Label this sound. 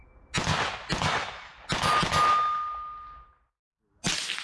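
rifle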